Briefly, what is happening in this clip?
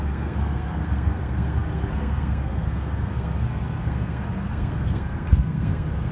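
Wright StreetDeck double-decker bus running at speed, heard from inside the cabin: a steady engine drone with road noise and a thin high whine. The whine falls slowly in pitch as the bus slows, with a couple of brief knocks of body rattle.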